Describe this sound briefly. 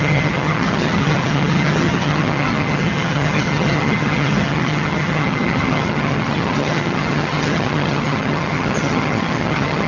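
PCC streetcar rolling slowly along its track.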